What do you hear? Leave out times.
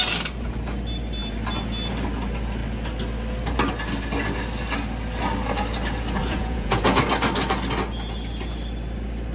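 Compact tracked excavator's diesel engine running steadily.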